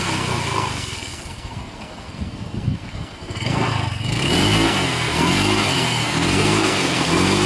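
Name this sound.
scooter engine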